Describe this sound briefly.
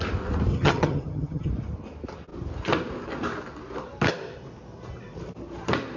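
Skateboards rolling on skate park concrete, a low rumble of wheels broken by several sharp clacks of decks and tails hitting the ground.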